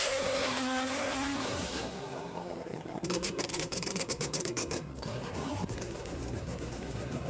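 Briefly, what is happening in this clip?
Honda-powered import drag car engine revving up and down repeatedly.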